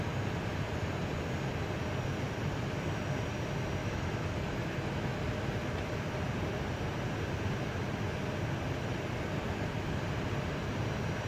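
Steady rumble and hiss inside the cockpit of an Airbus A320 taxiing, from its engines and airflow, with a faint high whine.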